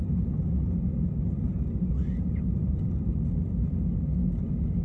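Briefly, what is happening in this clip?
Steady low rumble of an Airbus A320 heard from inside the cabin as the airliner taxis on the ground, with engine noise and the rolling of the gear blended together. The level stays even throughout, with no spool-up to takeoff power.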